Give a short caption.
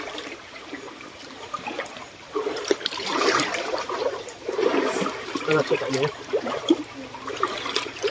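Sea water washing and trickling among shoreline rocks, swelling and ebbing in irregular surges.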